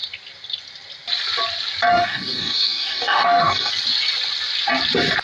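Raw chicken pieces sizzling in hot oil and browned onions in a large aluminium pot, the sizzle starting about a second in and cutting off abruptly near the end. The spoon stirring the chicken knocks and scrapes against the pot several times, each knock ringing briefly.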